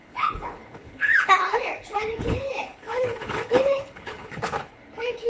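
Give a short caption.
Young children's voices calling out and vocalizing in short bursts during play, high-pitched and without clear words.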